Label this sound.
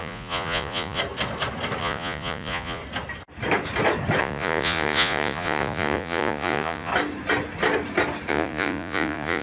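hydraulic breaker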